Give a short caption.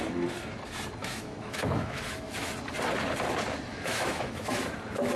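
Scraping and rubbing against the foundation wall and wood studs behind opened drywall, broken by irregular sharp knocks and taps.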